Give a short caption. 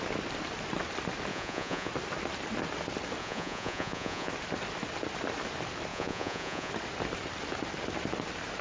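Heavy rain falling on forest foliage.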